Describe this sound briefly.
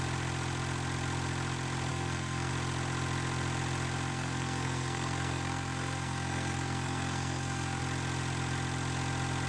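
Kubota three-cylinder natural-gas engine of a portable hydraulic power unit running steadily off load at about 1,700 rpm.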